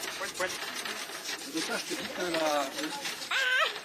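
Several people's voices overlapping in casual talk, with no clear words, and a short high-pitched exclamation near the end. Rubbing noise from the camera being handled runs under the voices.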